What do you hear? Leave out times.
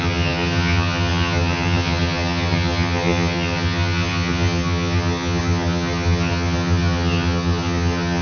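Triumph Thunderbird LT's 1,700 cc parallel-twin engine idling steadily, with a deep, even beat that does not rev up or change.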